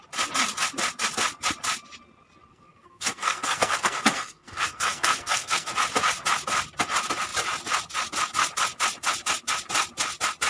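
A hand brush scrubbing a rug in quick back-and-forth strokes, about four or five a second. There are two runs, with a pause of about a second early on and a brief break in the middle.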